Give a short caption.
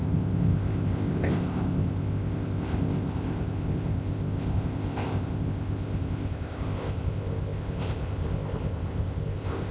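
Florida East Coast Railway freight cars rolling across a steel drawbridge.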